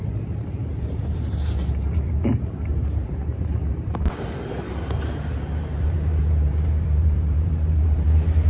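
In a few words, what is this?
traffic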